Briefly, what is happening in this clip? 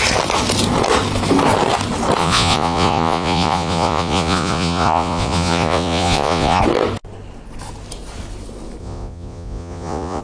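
Crisp crunching and chewing of mouthfuls of packed freezer frost, a dense run of sharp crunches close to the microphone.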